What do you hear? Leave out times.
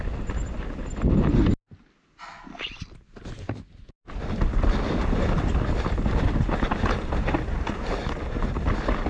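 Mountain bike ridden down a rough dirt forest trail: a dense, irregular rattle and clatter of tyres, chain and frame over roots and stones, with wind rumble on the microphone.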